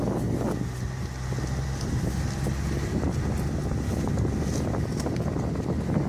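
A car driving slowly over a rough forest track: a steady low engine drone with tyres crunching over leaves, twigs and stones in scattered clicks, and wind buffeting the microphone.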